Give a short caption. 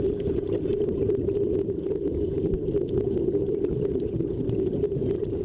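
Steady bubbling, gurgling rush of air and water around a helmet diver underwater, over a constant low drone.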